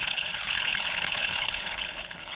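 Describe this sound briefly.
Electric motor and gearing of a toy building-brick train running, picked up by a camera riding on the train.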